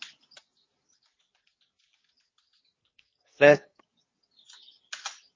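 Computer keyboard typing: a quick run of key clicks at the start and another short run near the end, with a quiet gap between.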